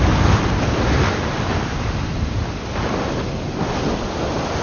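Sea waves washing around a sailing yacht under way, with wind on the microphone and several rushes of water, the whole sound gradually fading lower.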